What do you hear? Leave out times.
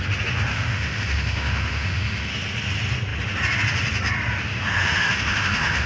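Crows cawing in repeated bursts of several harsh calls, territorial birds harassing other birds, over a steady low rumble of aircraft engines.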